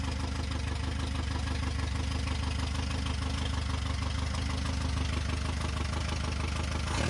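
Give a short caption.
1969 Ford Capri Mk1 engine idling steadily on its single air-filtered carburettor.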